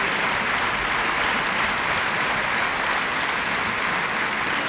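A large concert audience applauding, the clapping steady and even throughout.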